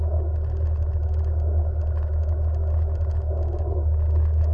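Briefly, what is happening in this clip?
Jet ski engine running at a steady speed, a strong low drone.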